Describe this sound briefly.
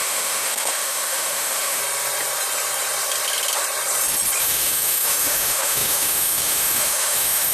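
A small power tool running steadily.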